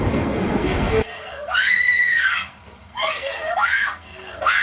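A dense, noisy stretch of sound cuts off abruptly about a second in. Then come three high-pitched screams, each sliding up steeply, holding and dropping away, with short pauses between them.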